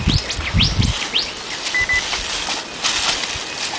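Birds calling in the surrounding forest: several quick sweeping chirps in the first second and a half, a short steady whistled note about two seconds in, and more calling around three seconds in. A low rumble on the microphone during the first second.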